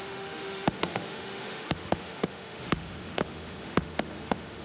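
Fireworks going off: a quick, irregular series of sharp pops, about a dozen in five seconds, over a steady background hiss.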